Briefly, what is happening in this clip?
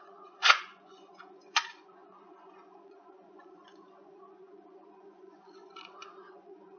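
Plastic case of a Retekess V115 radio being handled and fitted back together.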